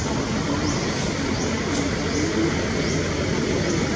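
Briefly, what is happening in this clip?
Outdoor background of a steady low rumble.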